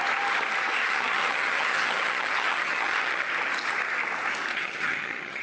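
Audience applauding steadily in a large hall, dying away near the end.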